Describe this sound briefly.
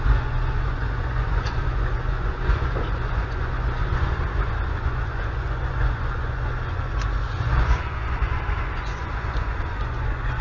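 Heavy log truck's diesel engine running steadily under load as it hauls a full trailer of logs over muddy ground, a deep drone with a faint whine above it.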